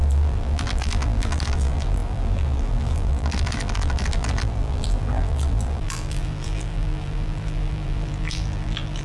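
A metal fork clicking and scraping against a ceramic pasta bowl while eating, in short quick runs of clicks, over a steady low hum.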